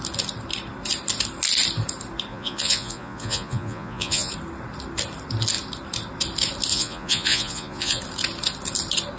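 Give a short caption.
Craft knife blade cutting into a block of dry, crumbly soap.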